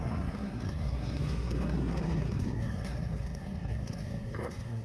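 A motor vehicle engine running with a low, steady rumble that swells about two seconds in and then eases, with voices in the background.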